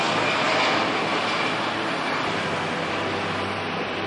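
Twin-engine jet airliner climbing away just after take-off, its engines at take-off power: a steady jet roar that slowly fades as the aircraft draws away.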